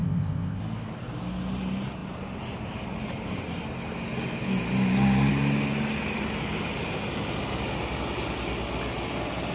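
Motor vehicle engines passing, swelling louder twice, near the start and about halfway through, over steady outdoor traffic noise.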